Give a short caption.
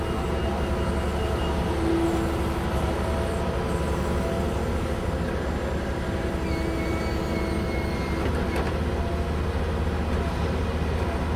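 A Bobcat mini-excavator's diesel engine runs steadily as the machine digs, with a pitched tone that comes and goes as the boom and tiltrotator attachment work.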